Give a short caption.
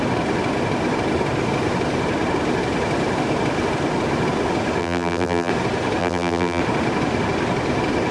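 Class 03 diesel shunter's Gardner eight-cylinder engine running steadily close by, with a steady high whine running through it.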